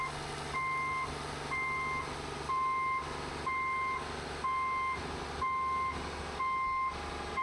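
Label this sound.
excavator travel alarm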